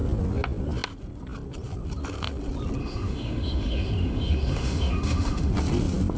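Outdoor ambience: a steady low wind rumble on the microphone, with faint bird chirps in the middle. A couple of sharp clicks sound about half a second in.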